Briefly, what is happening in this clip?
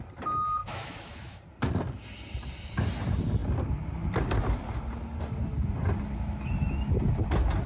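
Split-body rear-loader garbage truck.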